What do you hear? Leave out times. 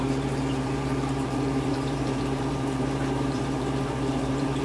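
Aquarium air pump and bubbler running: a steady hum with the gurgle of bubbling water.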